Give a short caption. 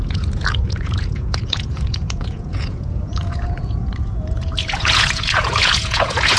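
Hands squelching and digging in wet mud and water in a mud crab's burrow, with small wet clicks over a steady low rumble.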